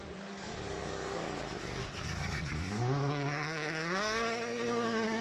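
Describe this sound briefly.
Toyota GR Yaris Rally1 car's turbocharged engine revving hard on gravel, the pitch repeatedly climbing and dropping with gear changes and lifts over several passes, with gravel spraying from the tyres.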